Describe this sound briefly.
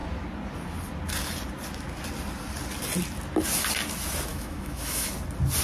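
Small plastic make-up items and packaging being handled: faint rustling.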